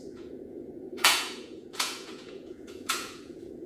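Hinged joints of a folding aluminium projector-screen frame snapping into place as it is unfolded: three sharp clicks about a second apart, the first the loudest.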